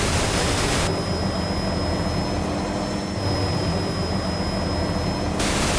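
A steady low rumble under a hiss, with a faint high whine held throughout. Two bursts of louder hiss, each about a second long, come shortly after the start and again near the end.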